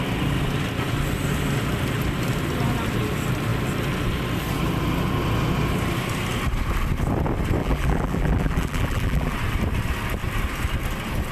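Steady engine and road noise inside a moving vehicle, loud and heavy in the low end, cutting off abruptly near the end.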